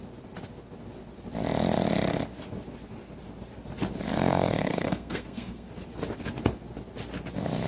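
Pug snoring loudly: three long snores, one about every three seconds, with a few faint clicks between them.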